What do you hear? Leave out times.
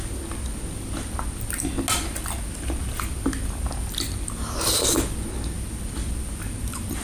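Close-miked chewing and mouth sounds of someone eating soft, chilled kolak (banana, sweet potato and sugar palm fruit in coconut-milk broth), with scattered light clicks of a metal spoon on a plate.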